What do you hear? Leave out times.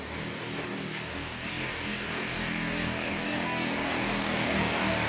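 Garden tractor engine running steadily, getting louder as the tractor draws nearer.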